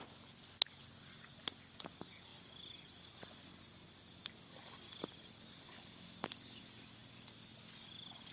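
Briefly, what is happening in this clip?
A steady high-pitched insect chorus trills throughout.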